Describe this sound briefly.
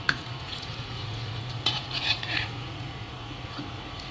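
Metal spoon scraping and clicking against a wok while turning a patty of mashed tempe frying in oil.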